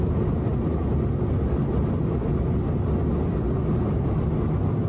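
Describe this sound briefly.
Steady low rumble of cabin noise inside an Airbus A330neo airliner.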